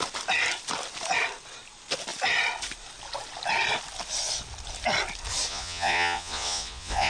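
Digging into a wet mud bank with a small hand tool and bare hands: repeated wet scrapes and squelches, roughly one a second, some with a sharp click of the tool striking soil.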